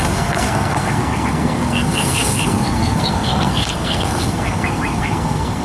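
Birds calling: two quick runs of short, high chirps, the first about two seconds in and the second about four and a half seconds in, over a faint outdoor hiss with a few light clicks.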